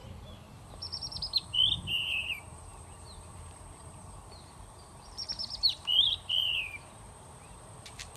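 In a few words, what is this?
songbird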